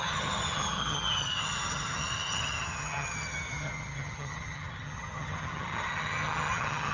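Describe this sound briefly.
Gen2 Formula E cars passing one after another, each electric drivetrain giving a high whine that slides down in pitch as the car goes by, with several cars overlapping.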